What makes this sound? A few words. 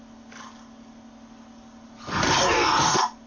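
throat clearing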